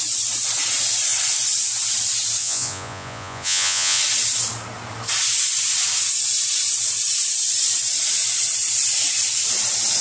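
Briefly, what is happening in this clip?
Compressed-air blow gun hissing in long blasts with a few short breaks, blowing dust out of a car's panel seams ahead of painting.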